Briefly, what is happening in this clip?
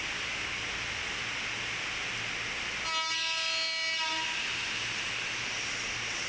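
Electric commuter train pulling out, with a steady rumble and hiss of the running train.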